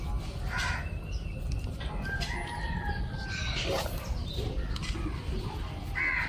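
A rooster crowing faintly, with a short, louder call near the end.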